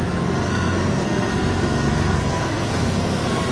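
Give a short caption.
Scania 164 580's V8 diesel engine running under load as the truck pulls away and drives past.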